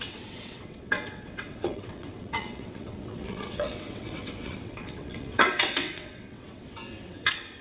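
Metal fittings clicking and clinking as a quick-connect refrigerant hose coupler is fitted onto the tank adapter of a refrigerant cylinder: a handful of short, sharp clicks at uneven intervals, the loudest cluster about five and a half seconds in.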